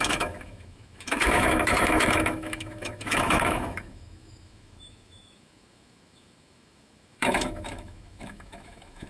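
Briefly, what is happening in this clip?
Wire-mesh peanut feeder rattling and scraping as blue jays cling to it and pull peanuts out, with claws and shells clicking against the metal.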